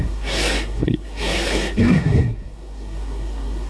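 Soft, breathy laughter in a few short bursts over the first couple of seconds, over a steady low electrical hum that is left on its own near the end.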